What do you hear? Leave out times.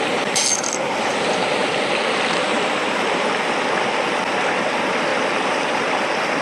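Shallow mountain stream running over a stony riffle: a steady, even rush of water.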